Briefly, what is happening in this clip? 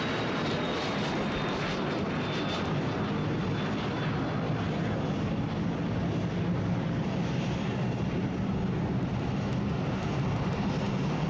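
Gulfstream G550 business jet on final approach, its two Rolls-Royce BR710 turbofans at approach power: a steady jet rumble with a low hum and a high whine that slowly falls in pitch, growing gradually louder as the jet nears.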